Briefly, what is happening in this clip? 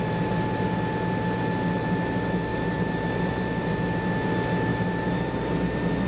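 Inside the cabin of a 1994 TMC RTS bus: the Detroit Diesel Series 50 engine and Allison VR-731 automatic transmission run with a steady drone and a whine.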